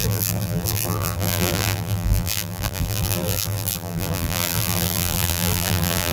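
Dry leaves crackling as they are crumbled by hand and dropped into a plastic jar, irregular sharp crinkles, then a plastic bag rustling near the end, over a steady low hum.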